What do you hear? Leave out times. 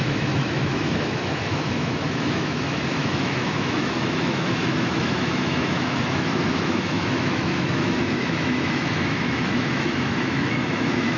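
Vossloh G2000 BB diesel-hydraulic locomotive approaching and passing close by.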